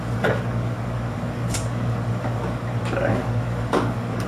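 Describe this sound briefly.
Toy packaging being handled: a few scattered clicks and light rustles from the box and clear plastic tray, over a steady low hum.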